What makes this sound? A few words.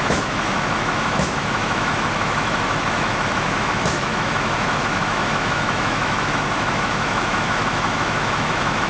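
engine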